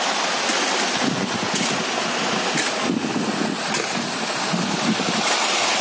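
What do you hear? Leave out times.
Steady rush of pumped irrigation water pouring and flowing.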